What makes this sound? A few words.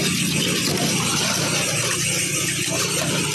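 model plane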